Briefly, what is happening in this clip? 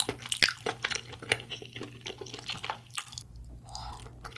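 Close-miked biting and chewing of BHC Bombastic sauce-glazed fried chicken: a dense run of quick crackly mouth clicks and light crunches.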